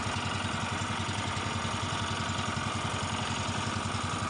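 Fishing boat's engine running steadily with a fast, even pulse.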